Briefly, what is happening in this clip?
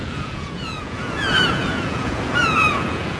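Surf washing steadily on a beach, with a bird giving short, sharp calls that fall in pitch, repeated several times.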